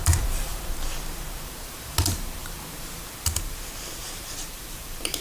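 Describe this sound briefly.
Computer keyboard typing.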